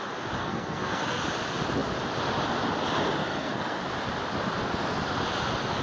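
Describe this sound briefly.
Stormy sea: waves breaking and washing in.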